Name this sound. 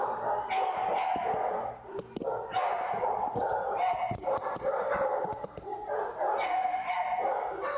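dogs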